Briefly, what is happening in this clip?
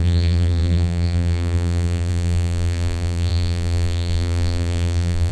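Short, high bird calls outdoors.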